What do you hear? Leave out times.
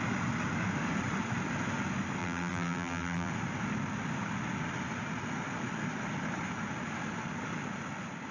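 Jet airliner turbines running with a steady high whine.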